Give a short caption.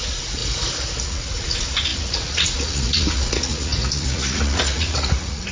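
Breaded chicken cutlets deep-frying in hot oil at medium heat: a steady soft crackle and bubbling with scattered small pops.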